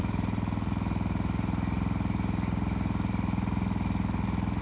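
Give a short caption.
Small single-cylinder gas engine on a portable bandsaw sawmill running steadily at an even speed.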